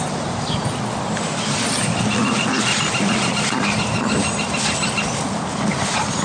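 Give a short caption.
Several Chihuahuas growling low and scuffling as they pull against each other in a tug of war over a toy.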